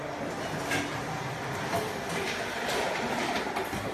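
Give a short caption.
Automatic can-making line for steel pails running: a steady machinery din of conveyor and press with irregular metallic knocks and clanks.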